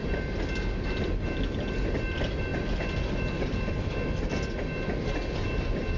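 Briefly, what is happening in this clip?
A long freight train of BNSF coal cars rolling steadily through a grade crossing: a continuous rumble and clatter of wheels on rail. A steady high ringing from the crossing's warning bell runs over it.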